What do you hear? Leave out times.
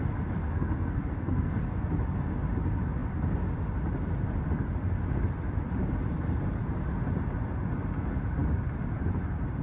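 Steady road noise inside a moving car's cabin at highway speed: tyre noise and engine hum, strongest in the low end.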